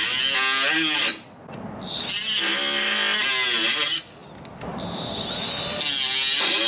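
Cordless Milwaukee cutoff tool with a small abrasive wheel cutting the rivet heads off a window regulator. Three cuts of one and a half to two seconds each, the motor's pitch wavering as the wheel bites into the metal.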